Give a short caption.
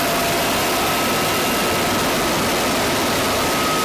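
Steady turbine whine and drone of a military aircraft in flight, heard from aboard.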